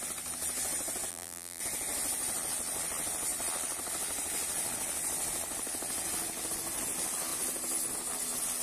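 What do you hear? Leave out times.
Bell 505 Jet Ranger X helicopter lifting off and climbing away: its single turboshaft engine runs with a steady high whine over the beat of the main rotor.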